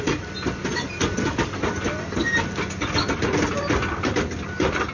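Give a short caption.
Tigercat logging machine's diesel engine running steadily under load while its hydraulic grapple works, with frequent cracks, snaps and clanks of wood and steel.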